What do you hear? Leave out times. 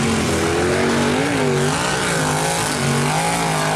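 Mud-racing trucks' engines revving hard as they run through a mud pit, the pitch rising and falling with the throttle.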